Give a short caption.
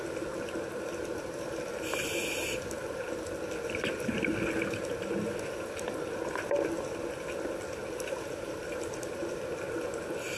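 Underwater reef ambience.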